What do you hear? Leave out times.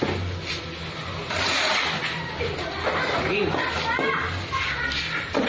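A rooster crowing.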